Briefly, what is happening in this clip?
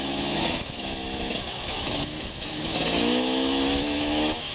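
Enduro motorcycle engine under way on a dirt track, its pitch rising again and again as it revs up and eases off, with wind rushing over the microphone.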